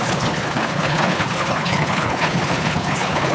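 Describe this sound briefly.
Steady rain falling on a hard surface: an even, dense hiss scattered with many fine drop ticks.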